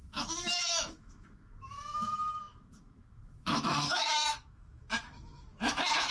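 Doe goat in labor bleating as she pushes: four strained calls about a second apart, the third the loudest.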